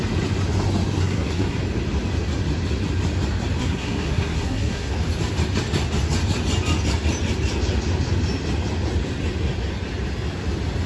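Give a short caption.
Loaded freight cars of a rock train (open-top gondolas and hoppers) rolling past: a steady rumble of steel wheels on rail with clickety-clack over the joints.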